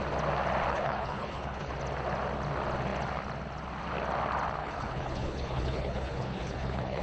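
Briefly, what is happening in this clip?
AW101 Merlin helicopter running up close: rotor beat and turbine engines together in a loud, steady noise.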